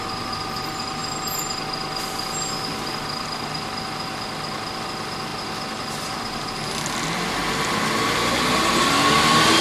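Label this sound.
bus engine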